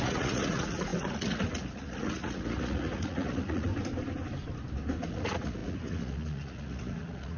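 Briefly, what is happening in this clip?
Outdoor city background: a steady low rumble of traffic.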